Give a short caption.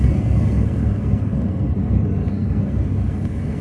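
Chevrolet Silverado pickup heard from inside the cab while driving slowly.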